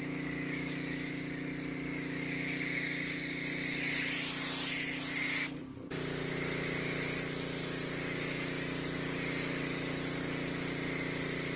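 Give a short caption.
Gas-engine pressure washer (Husqvarna PW3200) running steadily under load while a snow foam cannon sprays, a hiss of spray over the engine note.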